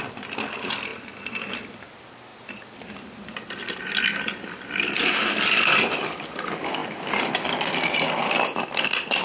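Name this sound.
toy train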